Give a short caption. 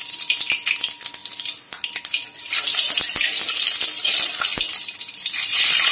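Small fish frying in hot oil in an aluminium kadai.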